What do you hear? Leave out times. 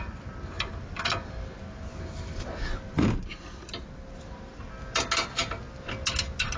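Scattered metallic clinks and knocks of a 19 mm socket and breaker bar against the caliper bracket bolts as they are tightened down, some clinks ringing briefly.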